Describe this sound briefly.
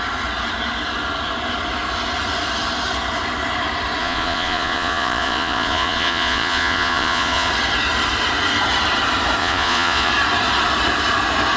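Steam-hauled train approaching and running through the station: a rumble that grows steadily louder.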